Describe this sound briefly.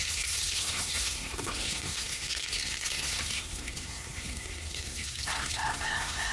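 A jet of water spraying onto a buffalo's back and splashing off its hide onto the ground, a hiss that swells and eases as the stream moves over the animal.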